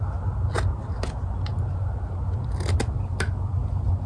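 The scooped flat-chisel blade of a Schrade Old Timer folding carving knife cutting into a stick of wood: short, sharp scraping cuts at irregular intervals, over a steady low hum.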